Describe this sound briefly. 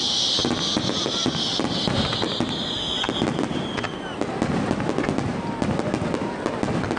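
Fireworks display: a dense, irregular run of sharp bangs and crackles from bursting aerial shells.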